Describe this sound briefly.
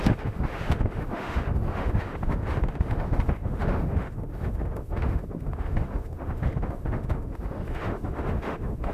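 Wind buffeting the microphone of a camera carried by a runner, with the regular footfalls of the runner on tarmac mixed in.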